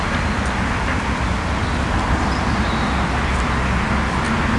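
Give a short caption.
Steady low outdoor rumble of wind and distant background noise, with a few faint high chirps.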